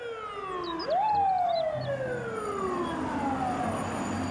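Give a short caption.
Fire truck siren wailing.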